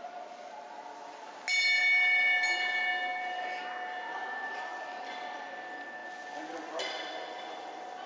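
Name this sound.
bell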